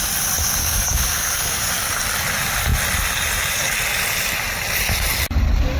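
Wind buffeting the microphone in uneven gusts on an open seashore, with a few light handling knocks. Near the end the sound changes abruptly and then cuts off.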